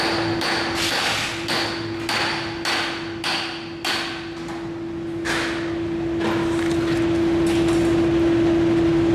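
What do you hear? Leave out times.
Workshop hammering: repeated sharp metal strikes and clanks at irregular times.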